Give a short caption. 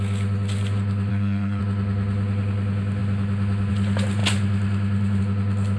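A kitten batting at a plastic ball-track toy on a plastic sheet: scattered light clicks and taps.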